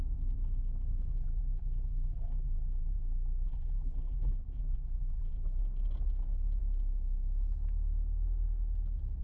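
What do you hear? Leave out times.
Cabin sound of a 1998 VW Jetta TDI's 1.9 L turbodiesel four-cylinder running with a steady low rumble. It settles from around 1,400 rpm down to idle, about 900 rpm with the throttle closed.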